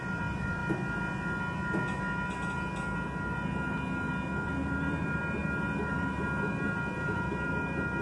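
Union Pacific freight train rolling slowly past, a low steady rumble of steel wheels on rail with a few sharp clicks from wheels over rail joints. Over it a grade-crossing warning bell rings steadily in an even rhythm.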